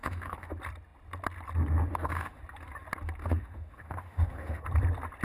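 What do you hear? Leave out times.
Seawater sloshing and slapping against a surfboard, with irregular splashes of hands in the water and a low rumble of water against the camera.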